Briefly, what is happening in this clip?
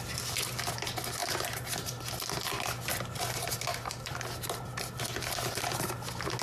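Crinkling and tearing of a butter stick's paper wrapper being peeled open by hand.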